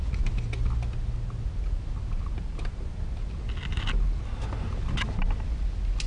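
Light clicks and scrapes of a screwdriver working the screw terminals of a GFCI receptacle, and of the receptacle and its wires being handled, with two sharper clicks, one about four and a half seconds in and one near the end.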